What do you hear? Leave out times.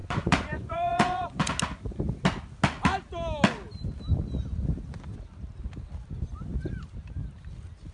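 A military field drum beating a steady marching cadence, sharp rapid strokes, with voices talking in the background.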